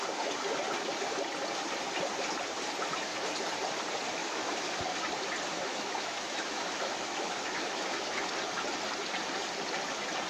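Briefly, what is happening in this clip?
Steady rushing and bubbling of aquarium filtration: water and air bubbling through many fish tanks, with a constant patter of small splashes.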